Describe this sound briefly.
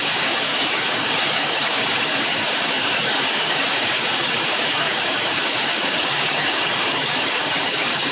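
Heavy rain falling steadily, a loud, even hiss.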